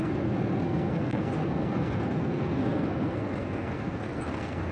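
Inside the cabin of a Boeing 777-200 rolling along the runway after landing: a steady, loud rumble of engines and wheels that slowly eases as the airliner slows.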